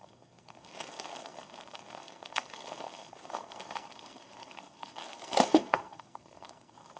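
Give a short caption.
Clear plastic bag crinkling and rustling as hands rummage through it and pull toys out.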